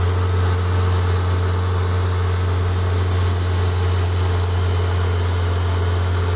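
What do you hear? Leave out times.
Ford Zetec-E 1.8 16v DOHC inline-four running under the open bonnet.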